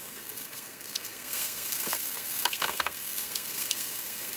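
Crackling rustle of disposable plastic gloves handling grilled oysters in their shells, with a few sharp clicks and smacks, a cluster of them about three seconds in.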